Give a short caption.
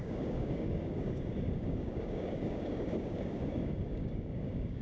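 Steady rush of wind buffeting the microphone of a camera mounted on a moving road bike, mixed with the rumble of the tyres rolling on tarmac.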